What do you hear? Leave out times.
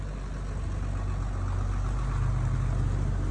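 Heavy tow truck engine running with a deep, steady rumble.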